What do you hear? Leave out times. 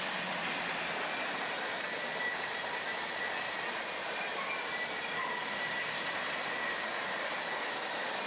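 Freight train of covered hopper cars rolling past close by: a steady noise of steel wheels running on the rails, with a thin high wheel squeal that comes and goes.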